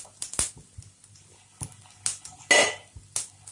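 A tempering of mustard seeds, cumin and dried red chillies in hot ghee being stirred in a pan: scattered sharp clicks and taps, the loudest about two and a half seconds in with a brief ring.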